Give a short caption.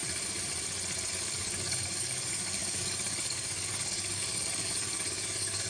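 Handheld electric drill running steadily, its 1/4-inch glass bit grinding a hole through 6 mm glass, with a motor hum under a sharp, high grinding hiss.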